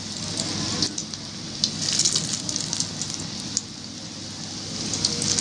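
Potato-and-besan strips deep-frying in hot oil in a kadai: a steady sizzle with scattered crackles and pops.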